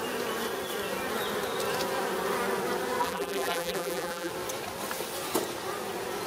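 Honeybees buzzing around their hive, a steady hum of many wings that wavers slightly in pitch, with a few faint ticks.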